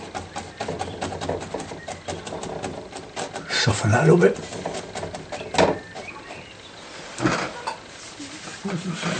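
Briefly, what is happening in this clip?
Brush working oil paint onto an MDF painting board, with scattered short taps and scrapes.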